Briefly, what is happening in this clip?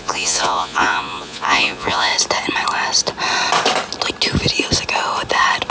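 A woman whispering close to the microphone, broken by many short sharp clicks and taps scattered throughout.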